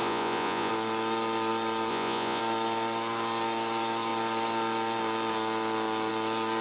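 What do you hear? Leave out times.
Engine of a quarter-scale radio-controlled Extra 300S model aircraft running on the ground.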